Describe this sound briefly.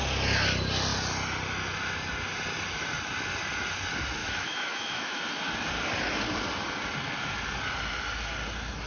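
Motor vehicles passing one after another on a paved road, each swelling up and fading away, about five pass-bys.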